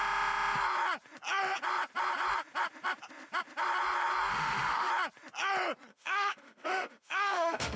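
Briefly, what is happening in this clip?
Family Guy audio slowed and time-stretched in the AudioStretch app: Peter Griffin's voice drawn out into long, warbling held tones that no longer sound like words.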